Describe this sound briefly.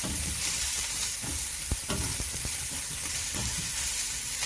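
Chopped onion and garlic sizzling in hot oil in a non-stick pot with a steady hiss. A plastic spatula stirring them knocks and scrapes against the pan now and then.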